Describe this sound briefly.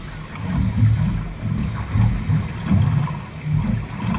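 Small boat rocking in choppy water.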